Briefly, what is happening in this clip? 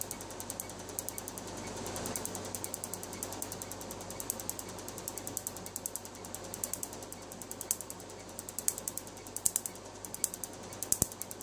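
MedLite C6 Q-switched Nd:YAG laser firing on tattooed skin: a rapid, uneven train of sharp snapping clicks as each pulse shatters the ink.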